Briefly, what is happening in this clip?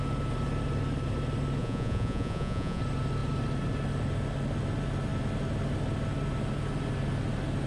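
Helicopter engine and rotor running with a steady drone, heard from inside the cabin.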